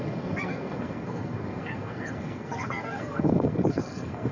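Small birds calling: short whistled notes that glide up and down, with a few high twittering trills, over a steady outdoor background hum. A brief rustle comes about three seconds in.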